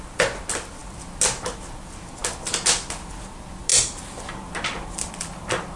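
Light clicks and taps from desk work during a study session, about a dozen, irregularly spaced, the loudest two about two and a half and three and a half seconds in.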